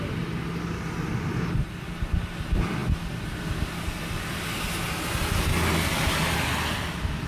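Heavy rain falling steadily, with a vehicle's tyres hissing over the wet road, swelling past the middle and fading near the end.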